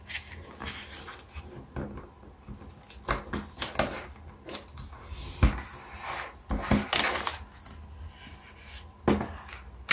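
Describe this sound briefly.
Origami paper being folded and creased by hand: irregular rustles and crackles of the paper, with sharper snaps where a crease is pressed firm.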